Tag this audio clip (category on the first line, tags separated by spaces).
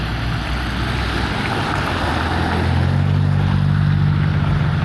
Soundscapes > Urban
car engine